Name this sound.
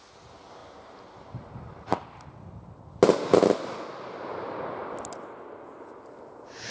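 firework rocket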